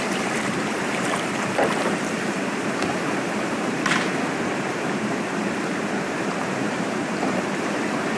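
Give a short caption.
River rapids rushing steadily over rocks.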